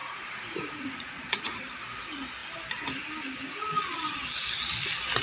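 Teriyaki sauce of soy, honey and sugar bubbling and sizzling in a metal pan around pieces of fried chicken, a steady hiss that swells a little near the end. Metal tongs click against the pan a couple of times as the chicken is turned.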